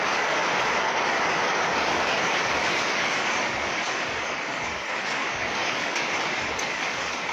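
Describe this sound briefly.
Heavy rain mixed with hail pelting corrugated metal sheet roofs.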